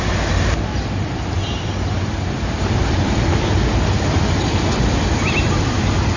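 Steady low rumble of outdoor background noise, with a faint short chirp about five and a half seconds in.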